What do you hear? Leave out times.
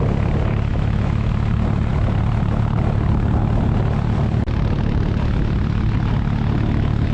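An ATV engine runs steadily as it tows a sled across snow-covered ice. Under the engine tone there is a constant rush from the sled sliding over the snow and from wind.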